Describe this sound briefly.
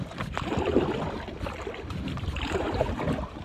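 Kayak paddle strokes.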